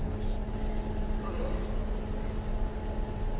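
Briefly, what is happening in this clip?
Steady low rumble and drone of a vehicle engine idling close by.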